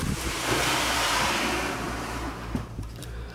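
A plastic snake tub being slid out of a rack shelf: a scraping rush lasting about three seconds, loudest in the middle, with a few short knocks.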